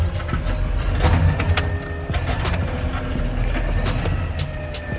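Heavy diesel engine of a garbage truck rumbling steadily close by, with a few faint steady whining tones over it. Sharp small clicks and rattles of screws and a screwdriver being handled sound over it several times.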